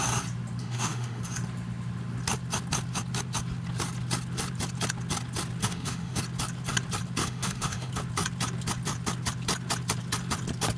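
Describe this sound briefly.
Scalpel blade scoring the paper face of foamboard against a ruler.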